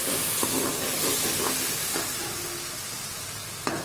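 Onion and spice masala sizzling and steaming in a metal karahi while it is fried (bhuna) with a little water, the hiss slowly fading. A metal spoon scrapes and knocks against the pan as it is stirred, with a sharper knock near the end.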